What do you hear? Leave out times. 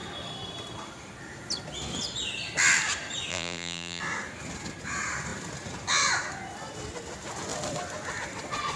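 Crows cawing repeatedly in short harsh calls, with house sparrows chirping and wings flapping as birds land and take off.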